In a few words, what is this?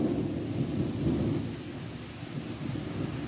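thunder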